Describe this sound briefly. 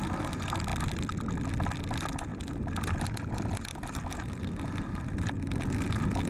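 Mountain bike ridden along a dirt singletrack: a steady rush of wind on the microphone, with knobby tyres rolling over dirt and a constant rattle and clatter from the bike over the bumps.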